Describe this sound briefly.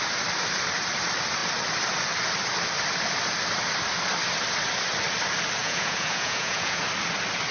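Flume Brook rushing over rocks and small falls: a loud, steady rush of water.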